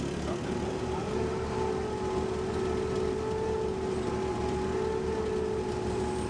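Forklift engine running under load as it lifts one side of a steel aircraft cradle. The engine speeds up about a second in, holds a steady whining pitch, and drops back near the end.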